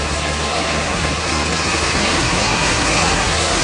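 Steady outdoor ambience with a heavy low rumble.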